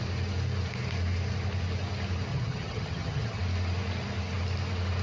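Diced chicken sizzling steadily in a wok over a high gas flame, over a low steady hum, with a couple of small pops about half a second in.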